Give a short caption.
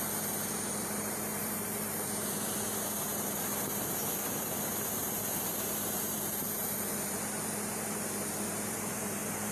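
Handheld gas torch running with a steady hissing rush as its flame plays over a marshmallow-and-chocolate s'more, caramelizing and charring it.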